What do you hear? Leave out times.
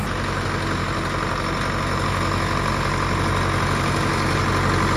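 Ford 861 tractor's freshly rebuilt four-cylinder diesel engine running steadily as the tractor drives along a gravel trail pulling a box grader.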